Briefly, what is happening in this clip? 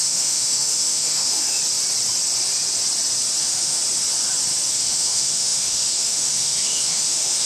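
A week-old African sacred ibis chick calling in the nest.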